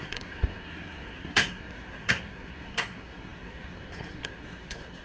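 Footsteps and handling knocks from a phone being carried: three sharp knocks about two-thirds of a second apart, then lighter ticks and a louder click at the end, over a steady low hum.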